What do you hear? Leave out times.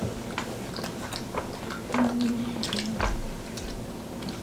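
Several people chewing and biting into pieces of white chocolate Twix bar, faint scattered crunches and wet mouth sounds.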